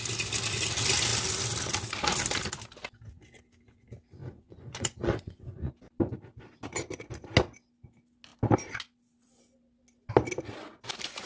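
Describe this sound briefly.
Glass storage jars handled on a countertop.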